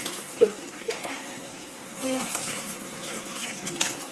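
Kitchen faucet running into a stainless steel sink while a toddler drinks straight from the spout, with a few faint brief sounds over the water.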